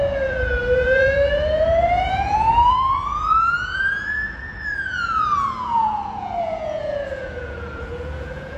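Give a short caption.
Fire engine's siren wailing, one tone sweeping slowly up and down.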